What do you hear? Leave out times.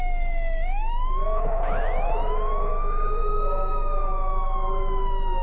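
Emergency alert siren tone: a wailing pitch that sweeps up quickly.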